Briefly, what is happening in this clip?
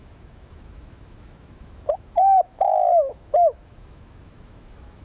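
Spotted dove cooing.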